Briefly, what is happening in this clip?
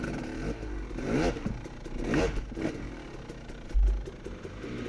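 KTM dirt bike engine running over rough, rocky trail, its pitch swinging up and down as the throttle is worked.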